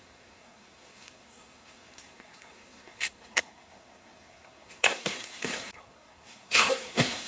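Compound bow shot: a sharp snap of the release about three and a half seconds in and a second crack a third of a second later as the arrow strikes, followed by several loud rustling bursts.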